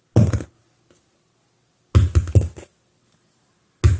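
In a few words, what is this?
plastic bottle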